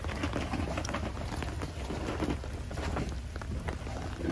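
Jeep Wrangler crawling slowly over rocks: a steady low engine rumble with scattered clicks and crunches of the tyres on wet stones and gravel.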